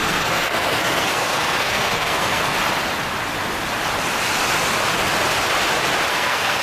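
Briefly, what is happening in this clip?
Sea waves washing onto a shore.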